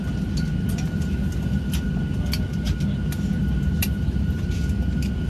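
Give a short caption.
Steady low rumble of vehicles and a jet airliner on an airport apron, with a thin steady whine above it and a few faint clicks.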